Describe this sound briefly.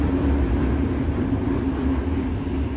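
Metro train running, heard from inside the carriage: a steady low rumble.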